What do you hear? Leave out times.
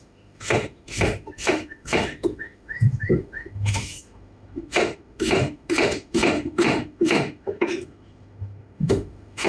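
Kitchen knife chopping raw potatoes on a plastic cutting board.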